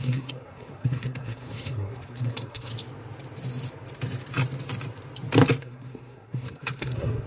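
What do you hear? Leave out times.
Freezer frost being scraped off the freezer walls with a metal spatula, with crunching scrapes.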